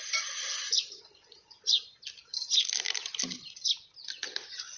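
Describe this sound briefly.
Close-miked mouth sounds of eating raw baby crabs in chili dressing: a wet hiss of sucking and slurping.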